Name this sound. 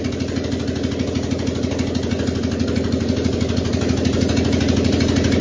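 car engine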